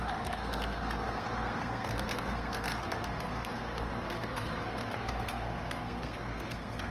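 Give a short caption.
Model train running on its layout track: steady motor and wheel noise from the Santa Fe F-unit diesel locomotive and its freight cars, with faint clicks as the wheels cross the track joints.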